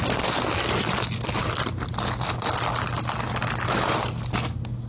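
Plastic packaging crinkling and rustling close to the microphone in irregular crackles that thin out near the end, over a steady low hum.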